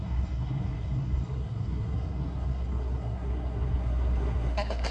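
Engines of antique trucks running as the trucks approach slowly along the road, a steady low rumble. About four and a half seconds in there is a brief double tone.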